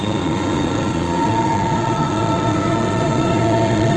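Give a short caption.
Helicopter engine and rotor running steadily, heard from on board: a steady high turbine whine over a heavy low drone.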